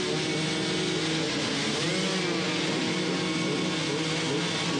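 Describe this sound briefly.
A pack of enduro dirt bikes running together, several engines idling at once with repeated short rev blips rising and falling over the steady drone.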